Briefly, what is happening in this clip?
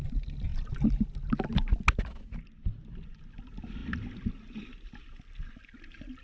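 Muffled underwater sound heard through an action camera's waterproof housing.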